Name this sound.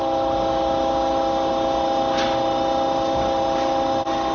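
machine motor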